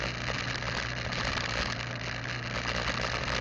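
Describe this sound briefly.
Vehicle engine running steadily with a low hum under road and wind noise, picked up by a dashcam microphone while driving.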